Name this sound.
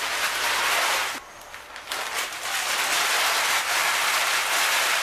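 plastic wrap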